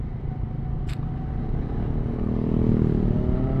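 Yamaha New Vixion motorcycle engine running under way with steady road and wind rumble, heard from a camera mounted on the bike; about two and a half seconds in the engine note rises and grows louder as it accelerates. A brief click sounds about a second in.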